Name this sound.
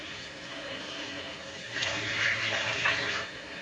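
water tap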